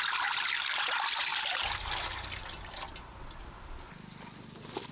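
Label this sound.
oil pouring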